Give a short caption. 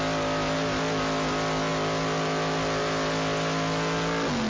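Chevrolet pickup's small-block V8 running loud and held at a steady high rev under load as it drags a weight-transfer sled.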